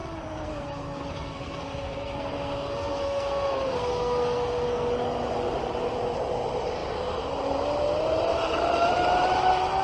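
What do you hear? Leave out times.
Traxxas M41 Widebody RC boat's brushless electric motor whining as it runs across the water, over a hiss of hull and spray.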